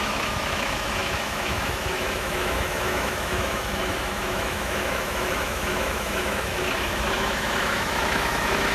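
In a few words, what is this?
truck engine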